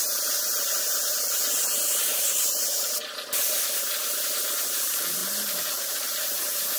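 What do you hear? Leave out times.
Compressed-air gravity-feed spray gun spraying paint.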